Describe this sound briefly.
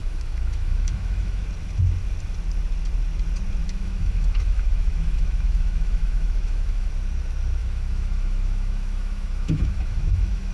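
Car moving slowly, heard from a camera mounted on the outside of the body beside the front wheel.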